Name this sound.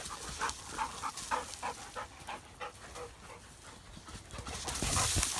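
dog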